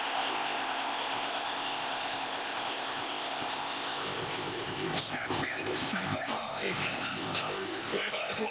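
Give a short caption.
Football stadium crowd noise: a steady roar with shouts and voices rising and falling over it, and a few sharp claps or knocks.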